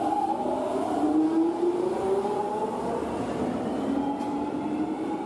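Underground train pulling away: a steady rumble with an electric motor whine that rises slowly in pitch, twice, and a couple of faint clicks after about four seconds.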